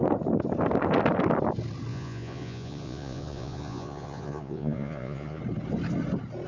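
Wind buffeting the microphone on a moving motorbike, then about two seconds in the wind drops and the motorbike's engine is heard running with a steady hum.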